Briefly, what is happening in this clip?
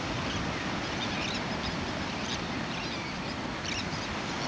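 Surf washing on a sand beach, with many short, high seabird calls scattered throughout.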